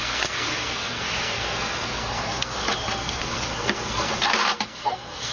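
Rustling and clicking of plastic wiring connectors and clips as the O2 sensor plugs are unhooked from under the car, with a louder burst of handling noise near the end, over a steady low shop hum.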